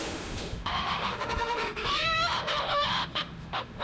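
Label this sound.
goose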